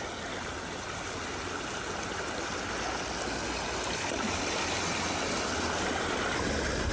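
Mountain stream flowing over rocks, a steady rushing of water, with one brief faint knock about halfway through.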